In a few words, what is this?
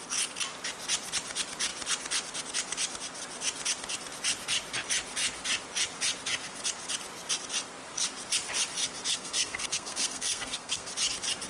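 vegetable peeler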